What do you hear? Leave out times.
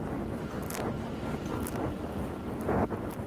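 Wind buffeting the microphone of a phone taped to the chest of a rider on a moving mountain bike, over a steady rumble of tyres on pavement.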